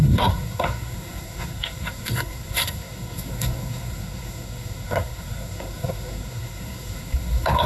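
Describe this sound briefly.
Small hard plastic toy pieces clicking and clacking as they are handled and set into a plastic toy sink playset. Light scattered clicks run throughout.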